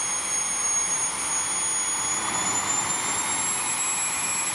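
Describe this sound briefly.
Small homemade model turbojet engine running on a test stand: a steady jet rush with a high turbine whine.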